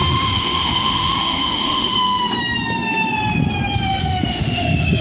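JR East E131-series electric train pulling into a station, its motor inverter whine gliding steadily down in pitch as it brakes, over the low rumble of the wheels on the rails.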